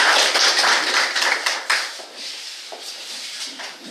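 Audience applauding, a dense patter of many hands that fades out about two seconds in, leaving quieter room noise that cuts off suddenly near the end.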